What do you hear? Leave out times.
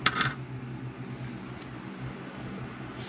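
Two short spray hisses from a can or nozzle.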